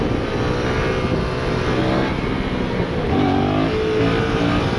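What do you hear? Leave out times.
Yamaha MT-07 parallel-twin engine running on the move, with wind rush.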